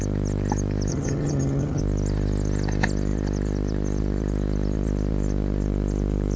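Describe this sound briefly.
Blue tit nestlings cheeping rapidly and high-pitched, over a steady electrical hum from the nest-box camera.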